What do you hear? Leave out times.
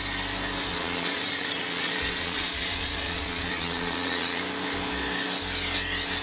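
Electric pressure washer running steadily with a motor hum, driving a foam cannon that sprays car-wash foam with a steady hiss.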